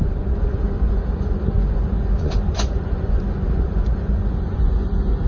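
Steady low rumble of wind on the microphone and the ship's engine running, heard from a container ship's deck. Two short, sharp sounds come close together about halfway through.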